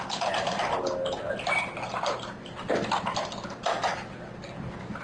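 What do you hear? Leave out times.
Computer keyboard typing.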